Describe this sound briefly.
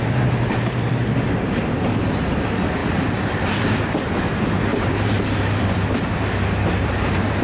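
Class 55 Deltic diesel locomotive's twin Napier Deltic two-stroke engines running with a steady drone as it hauls the train, heard from an open window of a coach behind it, with the coach wheels clicking over rail joints.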